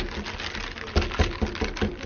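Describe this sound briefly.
Long metal bar spoon stirring milk tea with tapioca pearls in a plastic cup, clicking and rattling rapidly against the cup.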